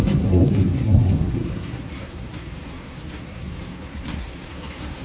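Thunder rumbling loudly in the first second or so, then fading, over steady rain mixed with tiny hail falling on a lawn and concrete walkway, with a few sharp ticks.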